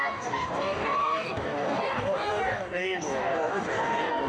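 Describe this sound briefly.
Basketball game on a hardwood court: sneakers squeaking in many short, high chirps and a ball being dribbled, over the steady voices of the crowd in the arena.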